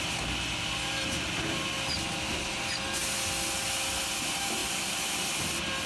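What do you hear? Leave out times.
Automatic edge banding machine running.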